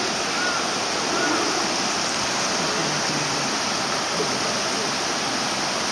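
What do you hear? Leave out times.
Steady rushing noise.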